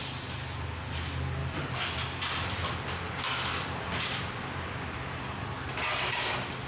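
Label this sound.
fluorescent tube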